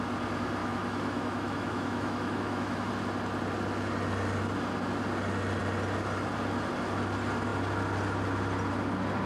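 Scrapyard magnet crane's engine running with a steady low drone, swelling slightly about halfway through.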